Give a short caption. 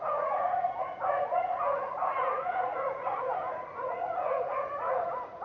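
A pack of beagles baying in full cry while running a swamp rabbit, many hound voices overlapping.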